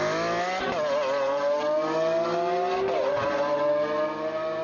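Two V12 supercars, a Lamborghini Aventador and a Ferrari F12, accelerating hard side by side. The engine note climbs steadily, drops sharply at an upshift about a second in and again about three seconds in, then climbs again.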